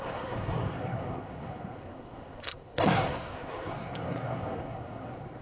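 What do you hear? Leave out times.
Aerial firework shells bursting.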